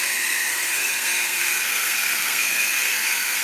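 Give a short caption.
Handheld hair dryer blowing on wet watercolour paper to dry the paint: a loud, steady rushing blow with a steady high whine.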